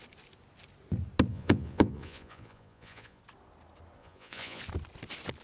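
A hammer driving a roofing nail through an asphalt starter-strip shingle into the roof deck: a quick run of sharp strikes about a second in, three of them loudest about a third of a second apart. Near the end comes rustling and scraping as the shingle is handled.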